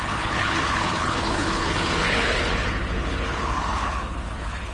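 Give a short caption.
A motor vehicle engine idling with a steady low rumble, while traffic passes on the road in rising and falling swells.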